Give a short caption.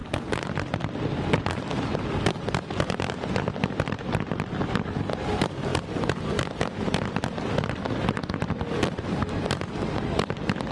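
Aerial fireworks display: many shells bursting in a dense, continuous barrage of bangs and crackle, with a deep rumble underneath and no pause.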